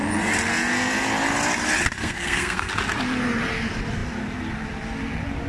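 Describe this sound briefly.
Two drag-race cars launching from the line and accelerating hard down the strip.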